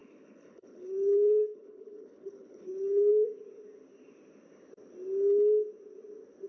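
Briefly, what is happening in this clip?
Emerald dove calling.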